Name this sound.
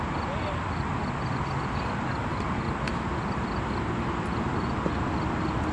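baseball pitch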